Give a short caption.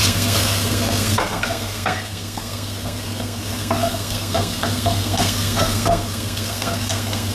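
Shrimp and chopped garlic sizzling in hot oil in a non-stick wok over high heat, with a wooden spatula scraping and tapping the pan as they are stirred.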